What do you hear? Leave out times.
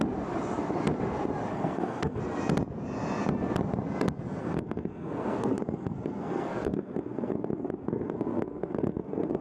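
Fireworks display going off as a dense, unbroken barrage: rapid bangs and crackling over a continuous rumble.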